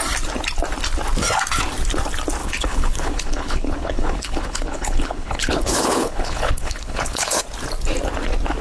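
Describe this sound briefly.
Close-miked slurping and chewing of soy-sauce glass noodles, many short wet mouth sounds coming irregularly, with now and then a light clink of chopsticks against the pot.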